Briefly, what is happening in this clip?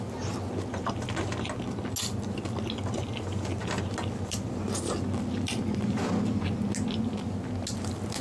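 Close-up eating sounds: chewing with scattered sharp clicks and crunches from pani puri, and fingers picking at a metal tray, over a steady low hum.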